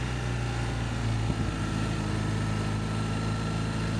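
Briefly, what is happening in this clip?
BMW R1200ST motorcycle's boxer twin engine running under way.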